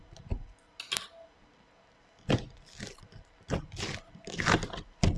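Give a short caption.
Thick pink ice-cream-themed slime being pressed and poked by hand, making sharp clicks and pops.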